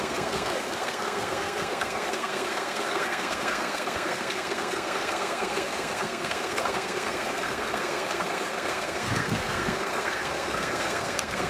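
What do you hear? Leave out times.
Steady rushing noise, like running water, with no distinct strokes or events.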